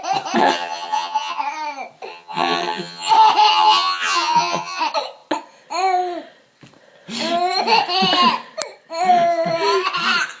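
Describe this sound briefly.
Baby laughing hard in several high-pitched bouts, with short breaths between them.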